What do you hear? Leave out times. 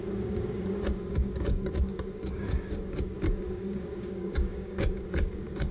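A colony of honeybees buzzing steadily.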